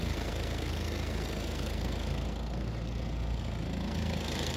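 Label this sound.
boat engine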